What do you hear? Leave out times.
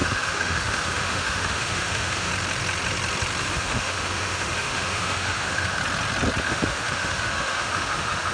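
A 6.6-litre Duramax turbo-diesel V8 idling steadily, heard from above the open engine bay.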